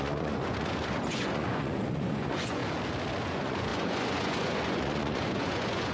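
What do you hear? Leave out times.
Steady rush of wind buffeting the camera microphone of a skier going fast downhill, mixed with the skis hissing and scraping over packed, tracked snow.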